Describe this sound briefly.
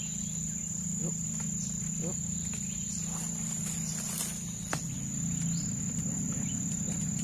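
Insects trilling steadily at a high pitch over a low, steady drone, with a few faint short chirps now and then.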